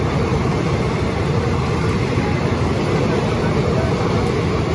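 Passenger coaches of an express train running past at speed, a steady rumble of wheels on rail, with rain falling.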